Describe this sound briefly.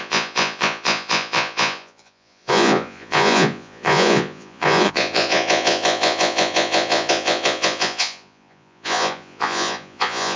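Hand file rasping on brass clamped in a bench vise.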